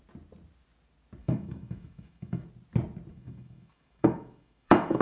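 Whole pomegranates and a lemon set down one after another on a wooden table: a series of dull thuds, about one every second or so, the last two loudest.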